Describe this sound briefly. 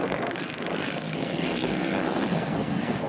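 Modified underbone motorcycle engines racing on a dirt track, a steady buzzing.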